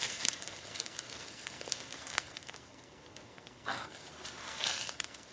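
Slow, scattered footsteps crunching and rustling through dry leaves and brush, a few steps about a second apart.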